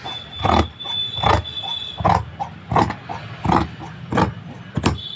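Tailor's scissors cutting through folded fabric along a marked line: a regular run of about seven snips, roughly one every three-quarters of a second.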